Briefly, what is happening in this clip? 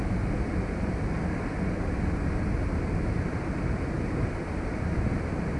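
Steady low rumble of a car's engine and road noise, picked up by a camera on the dashboard inside the cabin, with a few faint, irregular clicks.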